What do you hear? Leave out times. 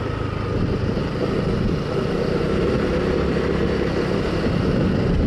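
Motorcycle engine running steadily, a continuous low drone with a faint whine above it.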